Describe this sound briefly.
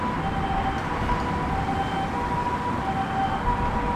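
Road traffic noise with a vehicle passing.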